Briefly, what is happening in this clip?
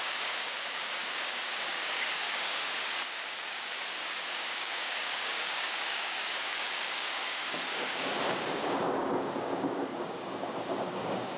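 Heavy rain pouring steadily onto leaves and paving.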